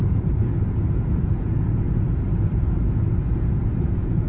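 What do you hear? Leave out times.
Steady low rumble of cabin noise in a Boeing 777-300ER airliner: its GE90 jet engines and the rushing air, heard from inside the cabin at a window seat.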